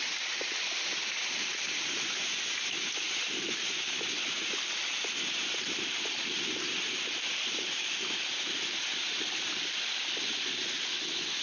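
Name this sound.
ambience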